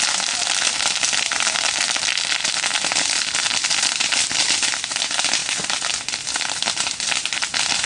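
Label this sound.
wildfire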